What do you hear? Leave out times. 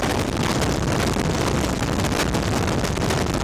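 Skydiving freefall: loud, steady wind rushing over the microphone.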